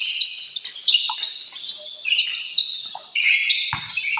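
Basketball sneakers squeaking on the court in repeated short high squeals, with the basketball bouncing a couple of times near the end.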